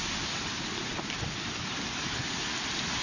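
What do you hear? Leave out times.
Storm surf breaking and washing over a stony beach, a steady roar of foaming water, with strong wind buffeting the microphone.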